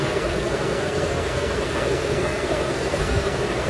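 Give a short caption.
Peanuts, curry leaves and whole spices frying in a little hot oil in an aluminium kadhai over a gas burner.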